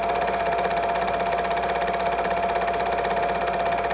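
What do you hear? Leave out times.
Steady mechanical running noise from the old film transfer.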